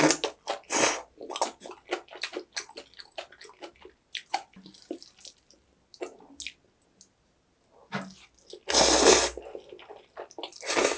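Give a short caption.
Jjajang ramen noodles being slurped: loud wet slurps in three bunches, with quieter chewing and mouth clicks in between.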